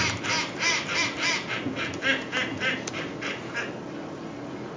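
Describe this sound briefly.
Skuas calling, played from a field recording over loudspeakers.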